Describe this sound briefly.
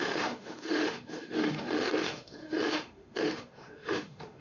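Soft freezer frost being bitten and chewed close up, a fast crunching.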